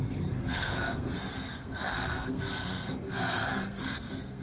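A boy panting heavily, out of breath from exertion: quick, loud breaths about every three-quarters of a second, starting about half a second in.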